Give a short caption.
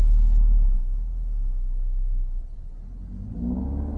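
Subaru Crosstrek's 2.0-litre flat-four running through a Borla S-Type axle-back exhaust while driving, giving a deep, low exhaust rumble.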